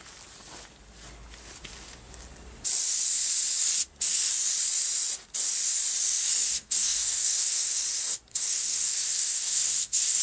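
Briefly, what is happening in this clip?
Gravity-feed compressed-air spray gun spraying primer onto a truck cab's sheet metal.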